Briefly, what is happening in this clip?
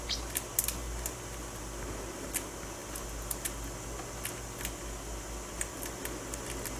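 Parrotlet's beak nibbling a millet cereal flake.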